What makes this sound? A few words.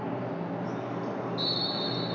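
referee whistle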